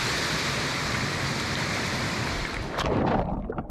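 Fast shallow river water rushing over rocks close to the microphone. About three seconds in, a splash as the camera goes under, and the sound turns muffled and bubbling underwater.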